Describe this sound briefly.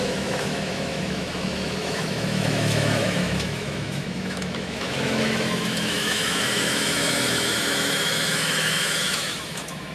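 Electric heat gun blowing with a steady whir while it warms carbon-pattern vinyl wrap film.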